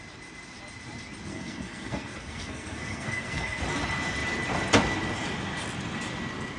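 Steam tank locomotive Energie 507 passing close at low speed with its train, a rumble with clacking wheels that grows louder as it nears. A single sharp clack about four and a half seconds in is the loudest moment, and the sound fades as it moves away.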